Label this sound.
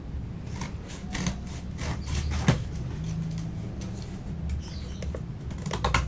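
clicks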